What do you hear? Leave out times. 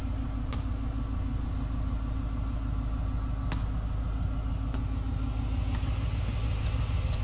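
2010 Ford Mustang GT's 4.6-litre V8 idling steadily through a Flowmaster American Thunder exhaust, a deep even rumble heard from inside the cabin.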